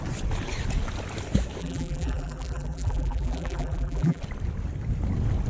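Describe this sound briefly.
Steady wind rumbling on the microphone, with a few faint knocks.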